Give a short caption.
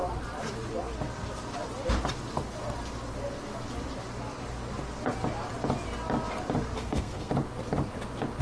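Kitchen knife cutting raw stingray wing on a plastic cutting board.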